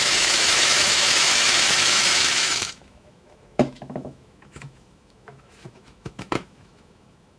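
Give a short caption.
Lead shot pouring from a plastic container into a cardboard poster tube.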